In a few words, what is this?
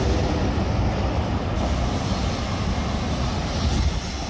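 traffic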